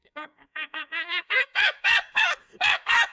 Sound effects > Animals
monkey angry
angry, scream, animal, monkey, ape